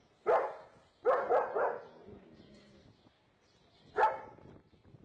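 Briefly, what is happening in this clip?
German shepherd barking: about a dozen barks at irregular intervals, some coming in quick runs of two or three.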